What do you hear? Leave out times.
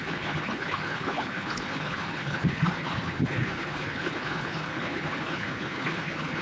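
Pond water trickling steadily, with a few small splashes as koi break the surface.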